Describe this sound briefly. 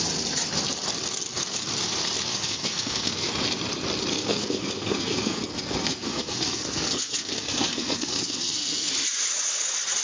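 JCB backhoe loader's diesel engine working under load, with crushed stone scraping and pouring in and out of the front loader bucket.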